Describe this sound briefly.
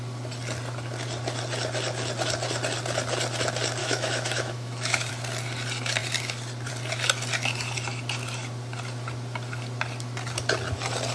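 Thin chocolate pie filling being stirred by hand in a bowl.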